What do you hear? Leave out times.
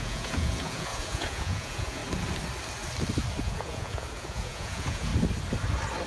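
Jeep Wrangler JK Unlimited Rubicon's engine running as it crawls slowly over uneven dirt ruts, with wind buffeting the microphone.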